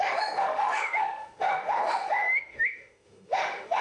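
Puppy barking and whimpering in its sleep: three quick runs of barks, with a thin high whine through the first two.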